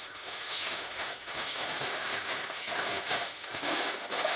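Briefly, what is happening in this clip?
Aluminium foil being crumpled and folded by hand around a garlic bulb.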